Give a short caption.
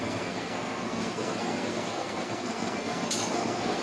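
Inside the passenger car of an MTR M-Train (Metro-Cammell EMU) in motion: steady running noise of wheels and motors.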